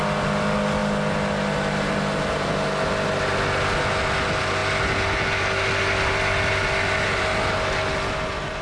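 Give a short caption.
Outboard motor running steadily with the boat underway at speed, over a rush of wind and water noise.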